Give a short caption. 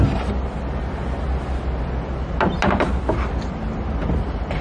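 Sailboat's sliding wooden companionway hatch being worked by hand.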